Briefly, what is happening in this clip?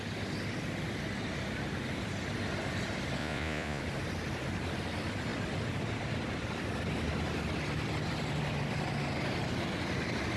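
Steady road traffic noise.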